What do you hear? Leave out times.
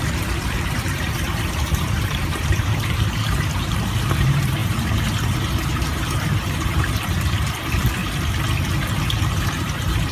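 Steady trickle of running water feeding a garden koi pond.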